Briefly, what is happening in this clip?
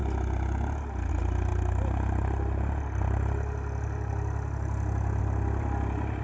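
Diesel tractor engine running steadily, rising and falling a little in level, as the tractor is driven over spread paddy straw to thresh the rice.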